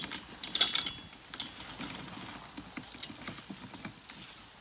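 Gorilla dump cart rattling and clicking as it is pulled over grass: the metal frame and handle knock irregularly against the poly bed, loudest about a second in.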